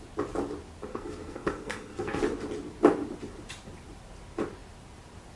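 Kitten batting the ball around the plastic track of a round cat scratcher toy: a run of knocks and rattles over about three seconds with one sharp, loud knock in the middle, then a single knock about a second later.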